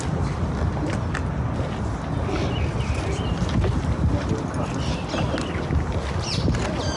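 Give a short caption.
Outdoor ambience dominated by a steady low rumble of wind on the microphone, with a few light knocks and faint voices in the background.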